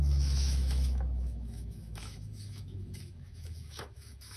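Hand pressing and rubbing a paper cut-out flat onto a journal page: a low rubbing rumble for about the first second and a half, then light paper rustles and small taps.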